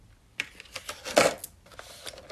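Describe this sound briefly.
A clear plastic lid being pressed onto a plastic takeaway food container.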